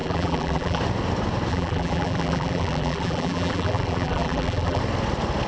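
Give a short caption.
Single-cylinder four-stroke racing kart engine running at low, steady revs under the driver's seat, with no revving up or down.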